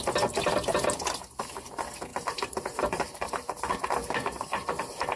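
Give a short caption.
Oil filter pliers gripping and turning a spin-on oil filter to work it loose, with irregular clicks, knocks and scrapes of the tool on the filter as the old filter is unscrewed and taken off.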